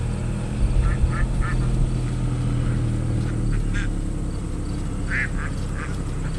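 Ducks quacking in short runs of three or four quacks, several times.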